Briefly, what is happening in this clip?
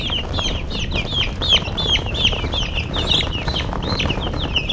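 A flock of baby chicks peeping without pause, many short high-pitched cheeps overlapping.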